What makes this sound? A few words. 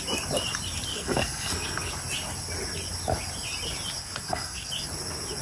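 pig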